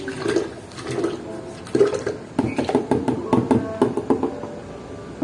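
Salt being poured and shaken out of a plastic tub into a plastic jug of water: a dry patter of grains with many scattered small clicks.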